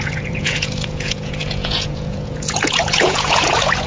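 Water splashing in irregular bursts from a large hooked fish being landed, heaviest about three seconds in.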